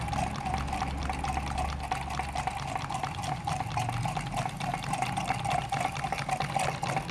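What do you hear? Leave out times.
Small homemade can-built Stirling engines running on tea-light heat: their wire crank linkages and flywheels make a fast, steady mechanical clatter.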